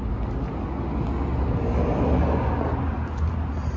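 A motor vehicle running: a low, steady rumble that swells slightly about two seconds in.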